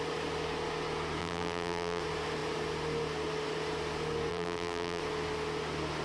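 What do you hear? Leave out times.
An engine running steadily at idle, a constant low drone with a steady hum that does not change.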